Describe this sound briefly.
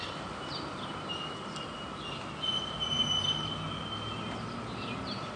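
Steady droning chorus of Brood II periodical cicadas in the background, with birds chirping over it.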